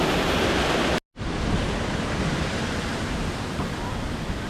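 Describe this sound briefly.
Steady rush of a man-made waterfall, heard from behind the falling water.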